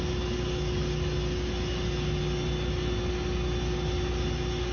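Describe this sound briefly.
Steady mechanical hum and low rumble of workshop machinery, with one held tone and no changes.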